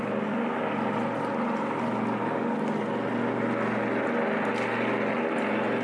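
Twin Pratt & Whitney R-1830 radial engines of a PBY Catalina flying boat running steadily as it skims along the lake surface: a loud, even propeller drone with a slow regular pulsing, growing a little louder near the end.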